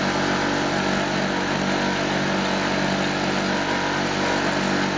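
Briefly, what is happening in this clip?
The engine of an asphalt crack-filling machine running steadily while it pumps hot sealant through its hose into a pavement crack.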